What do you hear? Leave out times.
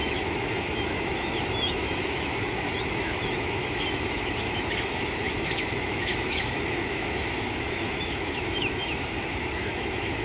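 Steady outdoor wildlife ambience: a constant insect drone and hiss.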